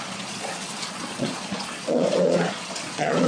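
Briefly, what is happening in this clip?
A Vizsla dog making a run of short, low vocal sounds, about six of them.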